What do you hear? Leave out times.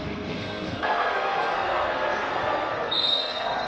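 Basketball game sound: a ball bouncing on the hardwood court and sneakers squeaking, over arena crowd noise.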